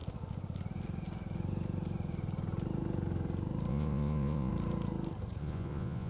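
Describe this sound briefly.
Motorcycle engines running steadily as the bikes ride along, with wind rushing over the microphone.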